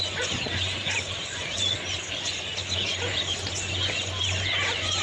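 Outdoor ambience of small birds chirping, many short calls, over a steady low hum.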